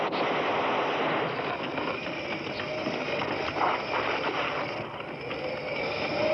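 Sustained automatic gunfire on a TV soundtrack: a dense, continuous rattle of shots, with a louder burst about three and a half seconds in.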